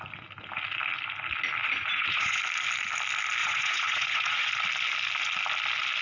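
Curry leaves sizzling and crackling in hot coconut oil in a clay pot. The sizzle builds about a second in and then holds loud and steady.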